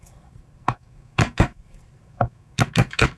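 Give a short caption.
Rubber mallet tapping a jatoba hardwood block to drive string ferrules into a swamp ash Telecaster body. Sharp knocks in quick runs of several taps with short pauses between.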